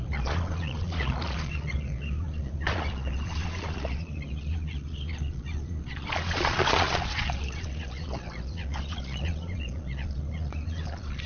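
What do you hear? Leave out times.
Hooked snakehead thrashing and splashing at the water's surface during the fight, in several short bursts.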